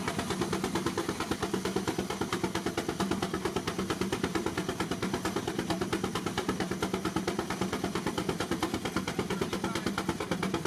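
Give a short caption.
Baker Uniflow steam traction engine running under heavy load on a belt-driven Prony brake, with rapid, even exhaust beats and the machinery's steady running noise.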